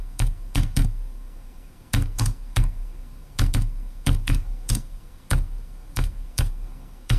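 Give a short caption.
Built-in keyboard of a Dell Inspiron 15 3000 laptop typed slowly by hunt and peck with the index fingers, keys struck a little harder than needed.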